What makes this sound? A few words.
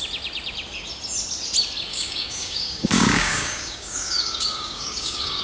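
air rifle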